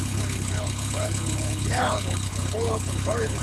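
1960 Renault 4CV's rear-mounted four-cylinder engine idling steadily, freshly started with the hand crank.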